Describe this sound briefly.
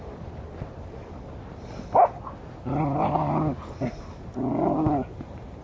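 Puppies play-growling as they wrestle.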